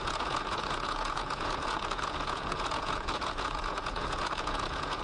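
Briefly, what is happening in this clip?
Hail and heavy rain drumming on a car's roof and windscreen, heard from inside the cabin as a loud, dense, unbroken patter of small hits over the car's road noise.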